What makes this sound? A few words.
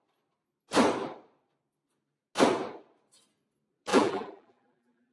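gunshot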